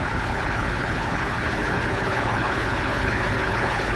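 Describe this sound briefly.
Aizu Railway diesel railcar's engine running steadily beside the platform.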